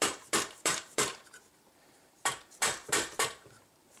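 Rubber mallet striking a Saiga rifle's receiver to knock the factory buttstock loose, sharp blows about three a second in two runs with a pause of about a second between them and one more blow near the end. The stock is starting to come out of the receiver.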